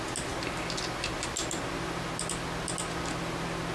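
Computer mouse and keyboard clicks: about a dozen sharp taps scattered across four seconds, several in quick pairs.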